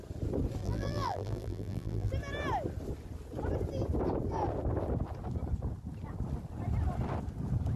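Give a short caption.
Sheep bleating as the flock walks.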